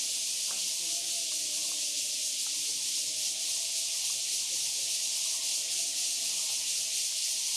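Steady, high-pitched buzzing of a cicada chorus, unbroken and even in level.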